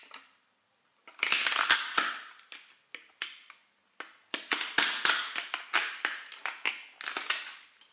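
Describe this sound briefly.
Brittle plastic of a vintage kit model toy car cracking and crunching under Timberland boots, in runs of many sharp snaps as the boots grind and stomp on the pieces against a board.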